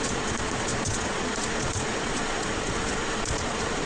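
Computer keyboard keys typed in short, uneven runs of about ten keystrokes, over a steady background hiss.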